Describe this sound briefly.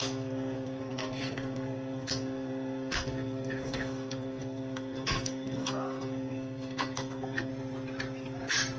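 Plastic clicks and snaps, irregular and spaced out, as the snap clips of a Xerox WorkCentre 7855 control panel housing are pressed and the plastic shell is worked apart, over a steady low hum.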